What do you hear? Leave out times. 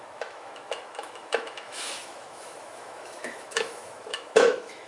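Scattered light metallic clicks and knocks.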